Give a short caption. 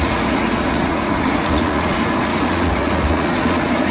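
Electric air blower feeding a charcoal blacksmith's forge, running steadily with a constant motor hum over the rush of air through the fire.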